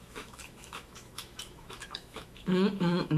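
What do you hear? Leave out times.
Close-up eating sounds: biting into and chewing a BBQ bacon burger layered with homemade potato chips, with crisp crunches and wet mouth clicks.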